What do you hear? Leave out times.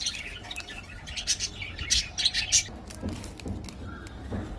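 Plastic and foil chocolate-bar wrappers crinkling and rustling in irregular crackles as a handful of bars is handled, with a soft knock or two as bars are set down on the table.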